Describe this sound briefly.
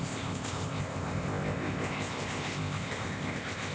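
Amusement-park ride train running along its track, heard from on board: a steady, loud running noise of the car's wheels on the rails that does not let up.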